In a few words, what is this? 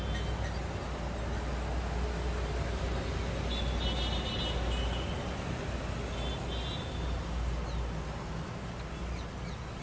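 traffic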